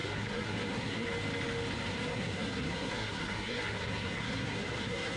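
Harvest machinery's engine running steadily under load, with a steady whine over the engine noise.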